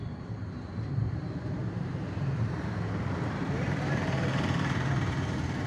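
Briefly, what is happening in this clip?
Indistinct low voices over a steady, noisy background.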